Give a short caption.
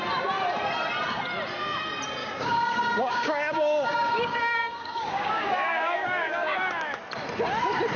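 Basketball being dribbled on a hardwood gym floor during play, with many overlapping voices shouting throughout.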